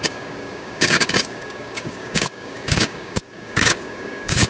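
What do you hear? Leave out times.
Wire-feed welder arcing on steel square tubing in short, irregular crackling bursts, stopping and restarting as a string of tack and stitch welds is laid down.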